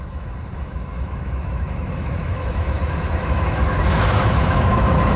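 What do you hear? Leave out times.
CSX intermodal freight train approaching on diesel locomotive power: a deep rumble that grows steadily louder as it nears.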